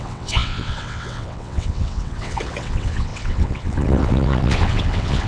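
Wind buffeting the microphone, with water sloshing and splashing at the shoreline as a striped bass is lowered into the lake and released. The rumble of the wind grows louder over the last couple of seconds.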